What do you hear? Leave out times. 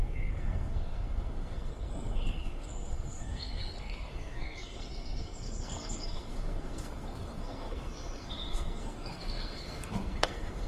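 Outdoor ambience: small birds chirping on and off, in short high calls, over a steady low rumble.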